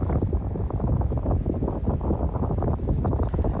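Strong wind buffeting the microphone: a loud, irregular, gusting rumble.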